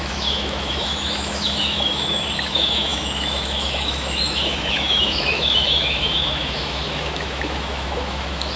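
Forest stream water flowing steadily, with birds chirping high in the background through the middle.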